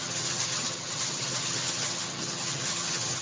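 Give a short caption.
Machine with a rotating drum of fingers or tines running steadily at speed: a constant motor hum under a dense rushing noise.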